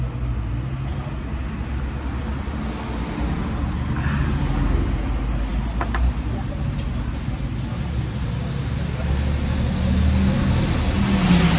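Road traffic passing on the street: a steady rumble of engines and tyres that swells to its loudest near the end as a vehicle passes close by.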